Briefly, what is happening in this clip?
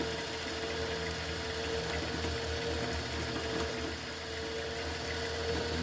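Vertical milling machine running with an end mill cutting a slot through a metal part: a steady motor and spindle hum with a constant mid-pitched whine.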